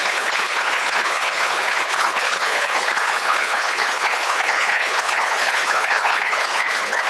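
A seated audience applauding with steady, sustained clapping.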